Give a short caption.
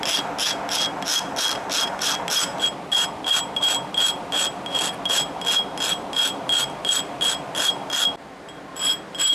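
Steel-wire blowgun dart tip rubbed back and forth by hand on a flat abrasive grinding wheel to sharpen it.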